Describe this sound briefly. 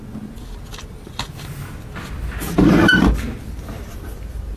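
Hand-work noises on a small diecast model car.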